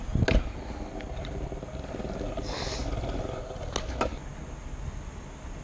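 Stunt scooter wheels rolling over paving tiles with a steady low rumble. A sharp clack comes about half a second in, and two quicker clacks come about four seconds in.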